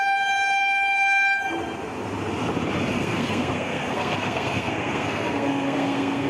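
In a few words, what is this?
train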